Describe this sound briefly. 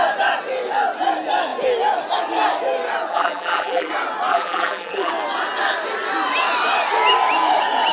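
A large crowd of many voices shouting and cheering together, a steady dense din with no single voice standing out.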